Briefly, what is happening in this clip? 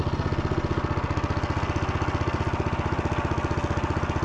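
Motor Sich walk-behind tractor's engine running steadily.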